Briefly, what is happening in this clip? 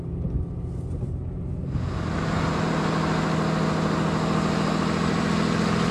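Ram pickup driving on a wet gravel road.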